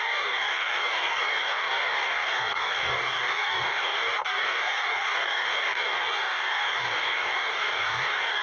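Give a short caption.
Sony pocket AM radio used as a spirit box, giving a steady hiss of static as its tuning moves across the AM band.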